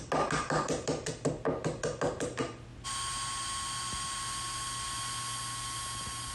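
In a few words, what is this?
hammer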